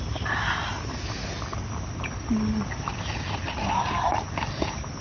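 Rural outdoor ambience with a steady high insect drone, a few faint small sounds, and one sharp tap about four seconds in.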